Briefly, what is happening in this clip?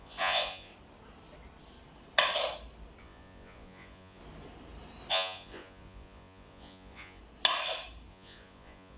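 Metal spoon scraping meat-and-mushroom filling from a frying pan and pushing it into cannelloni tubes.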